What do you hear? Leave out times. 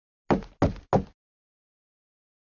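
Hammer blows driving a wooden peg into a joint of a cedar post: a quick group of about five sharp knocks, three more.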